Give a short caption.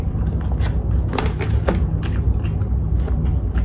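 A person chewing and biting into a hot dog in a bun, with many small irregular mouth clicks over a low steady hum.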